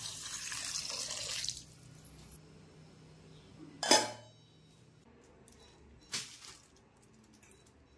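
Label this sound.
water tap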